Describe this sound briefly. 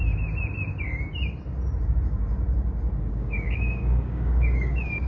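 A small bird chirping.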